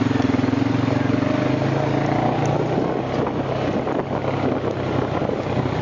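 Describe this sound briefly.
Quad (ATV) engine running steadily under way on a dirt trail, heard from on board.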